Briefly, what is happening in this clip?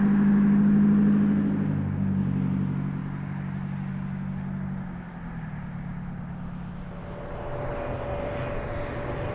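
Bombardier Dash 8-400AT airtanker's twin Pratt & Whitney PW150A turboprops in a low flyby.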